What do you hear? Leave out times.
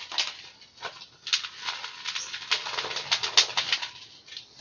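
Crackling and rustling with scattered sharp clicks.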